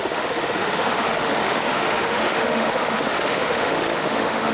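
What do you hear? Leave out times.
Mil Mi-17 helicopter hovering low over water, its turbines and rotor running steadily. A fast, even rotor chop sits over a faint high turbine whine, mixed with the hiss of the downwash spraying the river surface.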